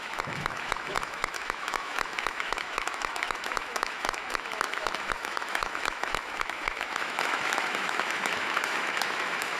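Hands clapping close to a podium microphone, sharp even claps about five a second that stop about six and a half seconds in, over a hall audience's applause that carries on and begins to fade near the end.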